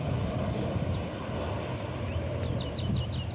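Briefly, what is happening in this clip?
A steady low outdoor rumble throughout.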